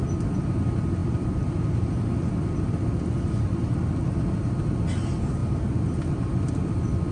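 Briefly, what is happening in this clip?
Steady engine and airflow noise inside the cabin of an Airbus A330 airliner on final approach, a deep even rumble with faint steady whining tones above it.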